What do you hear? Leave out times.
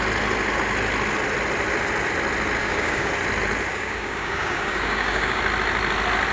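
Terex TLB 740S backhoe loader's diesel engine running steadily while the backhoe digs.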